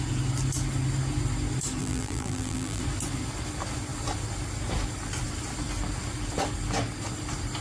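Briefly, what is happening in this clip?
Wooden spoon stirring grated apple, sugar and walnuts in a non-stick frying pan.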